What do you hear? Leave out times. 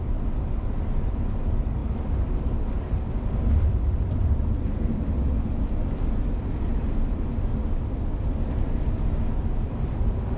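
Lorry under way: a steady drone of the diesel engine and rumble of road noise.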